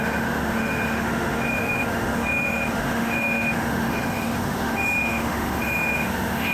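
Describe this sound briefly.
Genie GTH-5519 telehandler's engine running under load as it lifts and carries a bundle of logs.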